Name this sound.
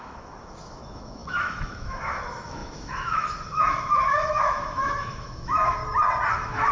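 hound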